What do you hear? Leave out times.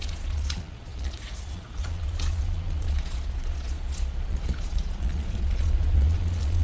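Hands kneading raw ground-beef meatloaf mixture in a metal bowl: wet squishing and squelching as the meat is squeezed through the fingers to work it smooth.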